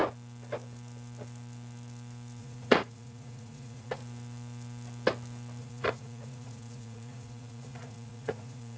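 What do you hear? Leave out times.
Steady electrical hum, with scattered sharp clicks and taps of a screwdriver and fingers on the plastic underside of an Acer ES1-432 laptop as the service cover's screws are loosened and the cover is worked free.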